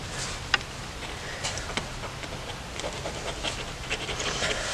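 Paint-filled pen nib (Derwent Graphik Line Painter) scratching faintly over mixed media paper in short strokes, with a few small ticks as the nib touches down, the clearest about a second in.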